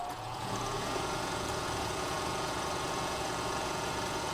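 Unimat SL-1000 micro lathe, driven through a belt by a 150-watt DC motor, spinning up with a rising whine over about a second. It then runs steadily at about 2100 rpm.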